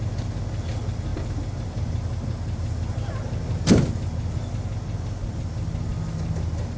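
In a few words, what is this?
vehicle engine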